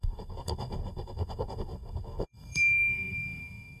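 A quick run of faint ticks, about eight a second, for two seconds, then a single bright bell-like ding that rings on and slowly fades.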